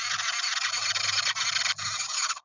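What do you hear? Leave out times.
Toy tractor's wheels spinning and scraping in loose dirt and gravel, with its small motor running: a steady, harsh scraping hiss. It cuts off abruptly to silence several times.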